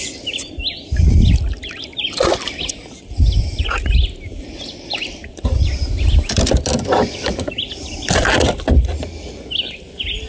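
Birds chirping, with irregular knocks and low bumps from a freshly caught peacock bass and fly-fishing gear being handled on a plastic kayak. All sound cuts off about half a second before the end.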